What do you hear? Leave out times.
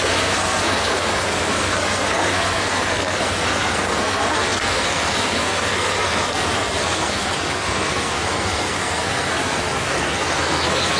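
A fast-flowing river running over shallow riffles: a steady rushing hiss of moving water.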